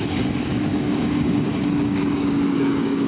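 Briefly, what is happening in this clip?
Moving vehicle.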